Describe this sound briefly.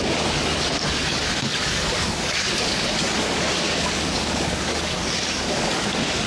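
Steady rain falling, an even hiss with a low steady hum underneath.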